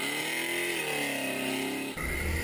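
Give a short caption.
Performance car engines revving hard under acceleration, the pitch climbing and falling again and again as the cars are driven flat out.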